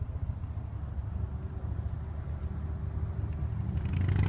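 Subaru Legacy B4 RSK's twin-turbo flat-four idling steadily through its stock exhaust, a low, even drone. A brief louder rush of noise comes near the end.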